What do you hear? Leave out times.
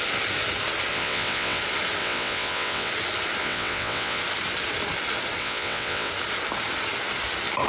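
Boiled tapioca pieces sizzling gently in hot coconut oil in an iron kadai, a steady hiss that slowly fades.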